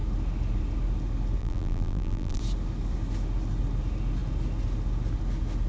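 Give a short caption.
Manual car's engine idling, heard from inside the cabin as a steady low rumble while the car is held on clutch and brake in first gear.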